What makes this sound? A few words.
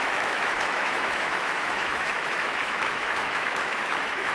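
audience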